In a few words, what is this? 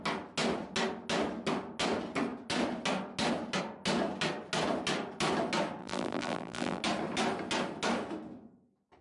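hammer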